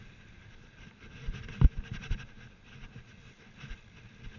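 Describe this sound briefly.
Mountain bike descending a rough dirt trail at speed: irregular knocks and rattles as it hits roots and bumps, over a steady rushing noise.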